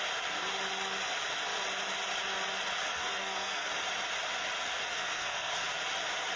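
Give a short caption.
Flame of an LPG gas-can torch hissing steadily as it heats the leaking copper U-bends of a window AC coil for brazing.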